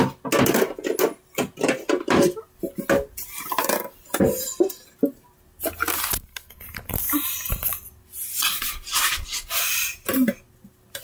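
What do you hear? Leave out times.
Plush toys handled and shifted about on metal tins: clusters of knocks, taps and rustles.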